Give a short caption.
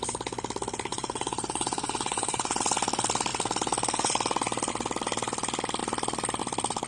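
Miniature single-cylinder four-stroke model engine running at speed: a rapid, even rhythm of sharp firing pops.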